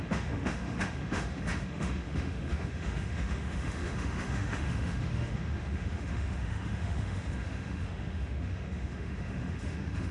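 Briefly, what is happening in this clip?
Freight train of tank cars, flatcars and boxcars rolling past close by: a steady rumble of steel wheels on rail, broken by recurring runs of clicking as the wheel sets cross rail joints.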